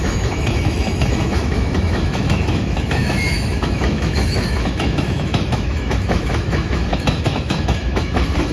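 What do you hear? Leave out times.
Freight train of boxcars and tank cars rolling past, wheels clicking over the rail joints over a heavy rumble.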